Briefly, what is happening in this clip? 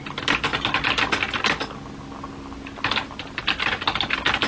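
Fast typing on a laptop keyboard (a 2019 MacBook Air), rapid key clicks in bursts broken by brief pauses.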